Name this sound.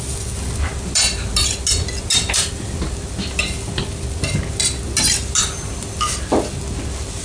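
griddle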